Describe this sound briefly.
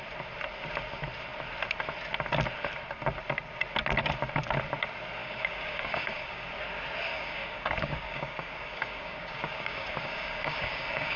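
BMW F650GS Dakar's single-cylinder engine running steadily as the motorcycle rides over a rough gravel track. Frequent irregular knocks and rattles come through as the bike goes over the bumps.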